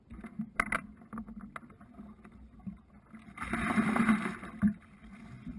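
A plastic bucket of water emptied out in one splashing rush lasting about a second, the loudest sound here. A single sharp knock comes just before, near the start, among a few light clicks.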